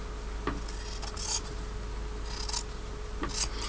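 Scissors cutting through layered fabric: several short snips about a second apart as the edges of a tacked stitchery tag are trimmed to size.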